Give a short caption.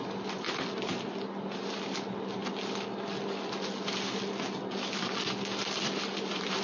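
Bubble wrap being cut open with a knife and pulled off: plastic crinkling with a dozen or so scattered sharp pops, over a steady low hum.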